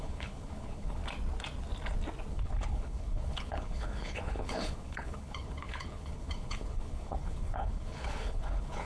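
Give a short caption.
Close-miked chewing and biting of a mouthful of rice and eggplant: wet mouth sounds with many short clicks all through. Wooden chopsticks tap now and then against a ceramic bowl.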